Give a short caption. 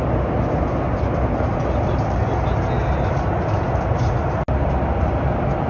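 Steady in-flight cabin noise of a Boeing 737-8 airliner: the even rush of airflow and the CFM LEAP-1B engines heard from inside the cabin, with a few faint small clicks.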